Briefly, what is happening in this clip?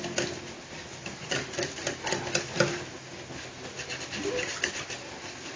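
Eggs, oil and water being beaten by hand in a bowl.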